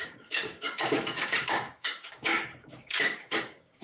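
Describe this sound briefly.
A cat thrashing on a tiled floor during an epileptic seizure: a rapid, irregular run of scraping and knocking as its paws and body strike the floor.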